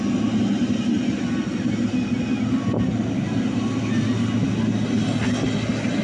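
Jet airliner's engines running as it rolls along the runway: a steady low drone with a faint high whine. A single short knock about two and a half seconds in.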